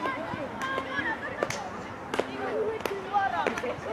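Several voices shouting and calling over one another across a football pitch, with a handful of sharp knocks scattered through.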